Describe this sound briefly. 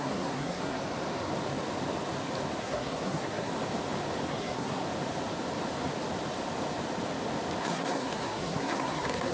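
Steady rush of water pouring through a spillway.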